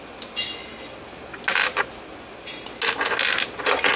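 Small hard plastic Lego pieces clicking and clattering as they are handled: a few light clicks, a loud clatter about two seconds in, then denser rattling over the last second.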